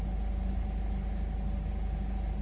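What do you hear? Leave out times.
Forklift engine idling steadily, a constant low rumble with a steady whine on top.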